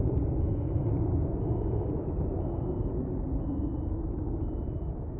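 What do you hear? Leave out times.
Jet engines of a Southwest Airlines Boeing 737 heard from a distance as it rolls out on the runway after landing: a steady low rumble that slowly fades.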